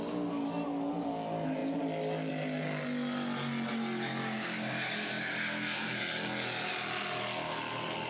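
Offshore racing powerboat's engines running at full speed as it passes, the engine note dropping in pitch as it goes by.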